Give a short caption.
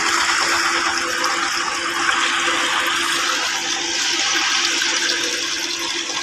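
Water gushing from a pipe into a shallow concrete tank, a steady rushing splash, with a steady low hum underneath.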